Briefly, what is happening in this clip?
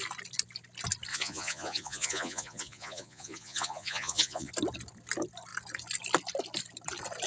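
Water dripping and splashing around a small outrigger boat as a wet multi-hook fishing line with fish on it is hauled in by hand: irregular little splashes and drips, over a faint steady low hum.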